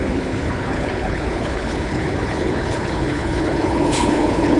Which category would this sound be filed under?
Sound effects > Vehicles